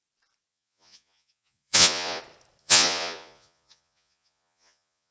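Two shotgun shots about a second apart, each loud and sharp with a long fading echo.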